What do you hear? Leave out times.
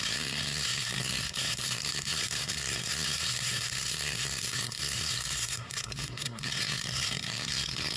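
Wire-feed (MIG) welding arc on the steel trailer jack beam, a steady hiss with a low hum as a bead is laid along a reinforcing gusset.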